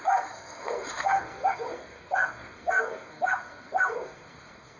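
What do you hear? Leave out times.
A dog barking repeatedly: about twenty short barks at irregular intervals, some in quick runs, each dropping in pitch.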